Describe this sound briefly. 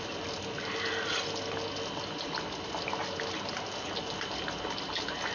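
Thick red-lentil dal simmering in a steel pot: faint, scattered small pops and ticks from bubbles bursting, over a faint steady hum.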